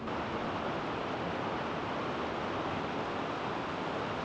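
A rocky mountain stream rushing over stones: a steady, even roar of running water that cuts in abruptly just after the start.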